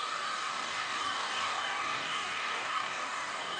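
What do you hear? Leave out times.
Handheld electric heat gun running steadily: a rushing blow of air with a steady fan whine.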